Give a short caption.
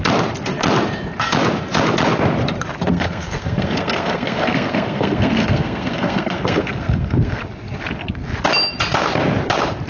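Shotgun and pistol fire in a timed 3-gun stage.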